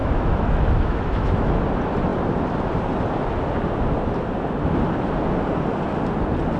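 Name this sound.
river rapids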